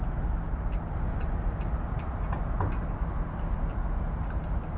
Berlin Tempelhof West
catching city drones and sonic energy on former tempelhof airport. all sounds coming from far, almost no direct sources, reflections from the building, very high gain levels. most of the permanent deep hum comes from the autobahn south of tempelhof, but the city itself has an audible sound too.
(tech note: A-B 60cm NT1a, mic direction NW)
Berlin, Germany, 13 November